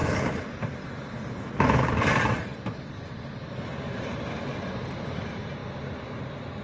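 ZET low-floor tram rolling past on street track and pulling away. There are two loud surges of rolling noise in the first three seconds, then a steadier, quieter traffic rumble.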